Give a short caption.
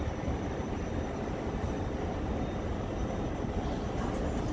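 Trains at a station platform: a steady low rumble.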